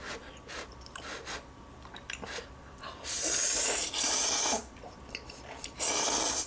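Instant ramyeon noodles being slurped up with chopsticks: a long slurp in two pulls about halfway through, then a shorter one near the end, with soft mouth clicks and chewing in the quieter stretches.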